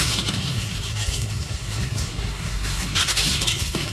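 Dry fallen leaves crackling and rustling as monkeys move over them, in short bursts at the start and around three seconds in, over a steady low rumble.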